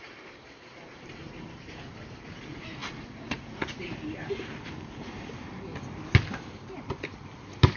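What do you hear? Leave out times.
RipStik caster board's wheels rolling over a concrete driveway.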